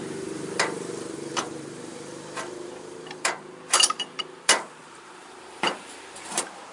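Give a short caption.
Repeated sharp metal clinks and knocks of tools and parts being handled during mower repair work.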